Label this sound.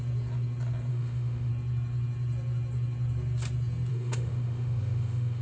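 hard drive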